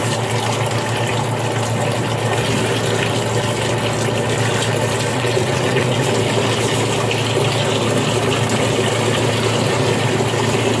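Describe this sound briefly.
A stream of water pouring into the plastic wash tub of a Praxis 10 kg twin-tub washing machine, filling it for the rinse: a steady rushing splash over a low steady hum.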